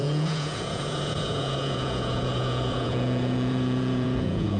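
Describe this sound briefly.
Audi S3's turbocharged 2.0-litre four-cylinder heard close up through an APR carbon fibre open air intake: a loud induction and engine sound whose pitch climbs with the revs and drops sharply several times.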